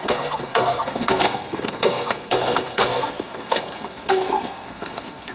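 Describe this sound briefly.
Sharp metallic knocks and clinks of a steel hand hammer and tools on a steel rail and its clamp fittings, each strike ringing briefly.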